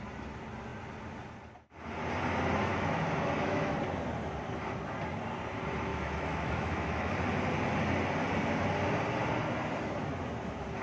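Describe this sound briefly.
Hino AK8 bus's turbo-diesel engine heard from inside the cabin.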